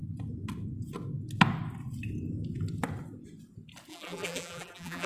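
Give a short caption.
Water dripping and hands working a wet buried PVC water-pipe joint: a low steady rumble with a few sharp clicks.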